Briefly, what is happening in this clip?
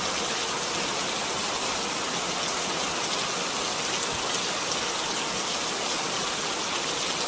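Rain falling steadily: an even hiss of rainfall with faint, scattered drop ticks.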